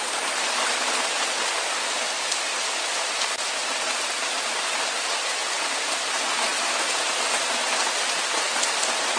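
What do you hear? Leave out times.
Steady rain falling: an even hiss of many drops with no change in strength.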